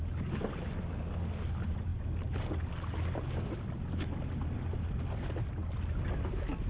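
Yamaha SHO jet ski's engine running steadily on the open sea, with wind buffeting the microphone and irregular slaps of water.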